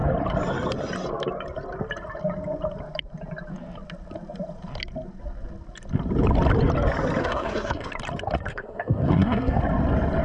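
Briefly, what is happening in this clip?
Scuba diver breathing underwater through an Atomic regulator.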